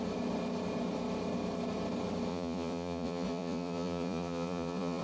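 Air compressor feeding an airbrush, running steadily: an even motor hum made of several held tones, with a hiss above it.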